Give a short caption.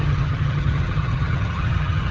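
Motorcycle engines idling steadily in a demo-ride lot.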